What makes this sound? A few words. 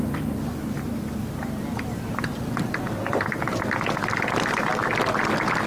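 applause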